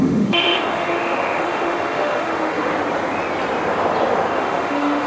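Steady outdoor background hiss with a few faint, short high chirps. A lower rumble stops abruptly at an edit about half a second in.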